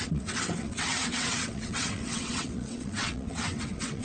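Coarse curing salt being pushed and packed by a gloved hand around a raw ham in a plastic bin: faint, repeated scraping strokes, with one soft thump about a third of a second in.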